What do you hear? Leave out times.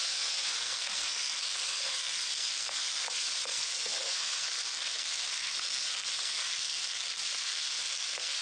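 Whole shallots sizzling in hot ghee in a metal pan, stirred with a wooden spoon.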